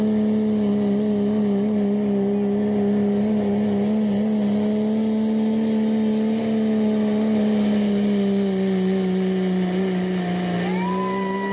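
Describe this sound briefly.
Cummins turbo-diesel in a Dodge Ram pickup pulling a sled at full throttle under heavy load.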